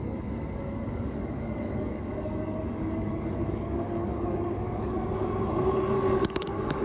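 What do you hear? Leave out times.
Transperth B-series electric train heard from inside the carriage as it pulls away: a steady rumble of wheels on rail, with the traction motors' whine rising slowly in pitch as the train gathers speed.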